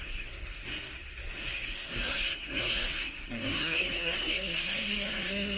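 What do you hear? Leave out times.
1989 Yamaha YZ125's single-cylinder two-stroke engine racing off-road, revving up and backing off over and over as the throttle is worked.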